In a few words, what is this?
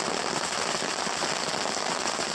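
rain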